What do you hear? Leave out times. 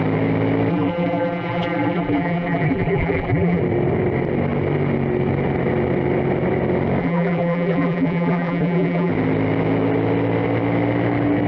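Dirt-track stock car's engine heard from inside the cockpit at racing speed, its pitch falling off and climbing back again and again as the throttle is lifted and reopened.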